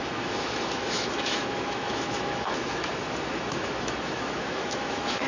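Three light clicks, the last the loudest near the end, as hands settle the DVD drive and cables inside an open MacBook Pro's aluminium case, over a steady faint hiss.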